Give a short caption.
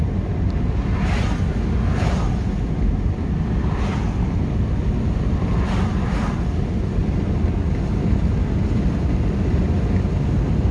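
Steady low road and engine rumble of a moving car, heard from inside the cabin.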